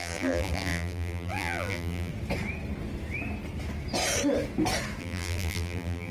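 Coughing in two bouts about four seconds apart, with a few short, high, rising-and-falling squeaky calls in between.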